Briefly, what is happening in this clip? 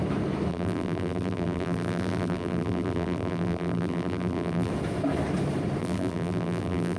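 Indesit IDC8T3 condenser tumble dryer running, with a steady low hum from its motor and turning drum.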